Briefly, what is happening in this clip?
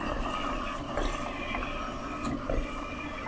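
Dirt Devil Spider M607 robot vacuum cleaner running: a steady whir of its suction fan and spinning side brushes with a faint whine and a few small clicks, not that loud.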